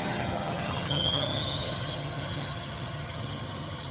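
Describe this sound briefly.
Brushless electric motor of a small 1:18 scale RC truck whining, the high whine rising in pitch each time it accelerates, several runs in all.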